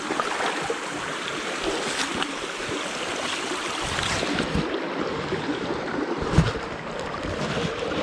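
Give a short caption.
Creek water rushing steadily.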